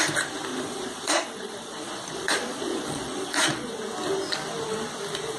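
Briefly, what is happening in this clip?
Spoon clinking against a small stainless-steel cup while eggs are beaten with chopped shallots and drumstick leaves.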